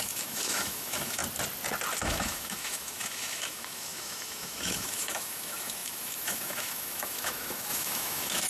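A bunch of keys jangling and clicking against a front-door lock as the key is fumbled into it, in scattered bursts, with a single loud thump about two seconds in.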